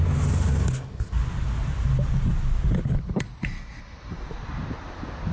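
A vehicle engine's low, steady rumble from street traffic cuts off abruptly about half a second in. A few sharp knocks and clicks follow, typical of the camera being handled, over a quieter background hiss.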